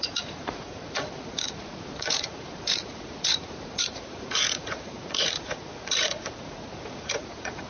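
Hand socket ratchet clicking in short back-and-forth strokes, about one and a half to two clicks a second, tightening the outside bolts of a bracket; the clicks grow fainter and sparser near the end.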